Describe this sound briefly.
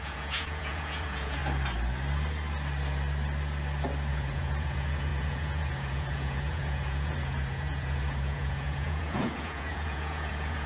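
Firewood processor running.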